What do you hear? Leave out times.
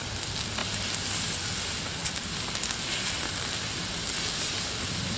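Fish roe sizzling on a hot flat stone over a wood-ember fire, a steady frying hiss with scattered small pops and crackles.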